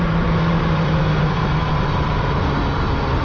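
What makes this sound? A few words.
motorcycle engine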